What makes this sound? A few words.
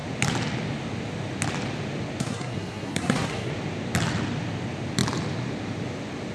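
basketball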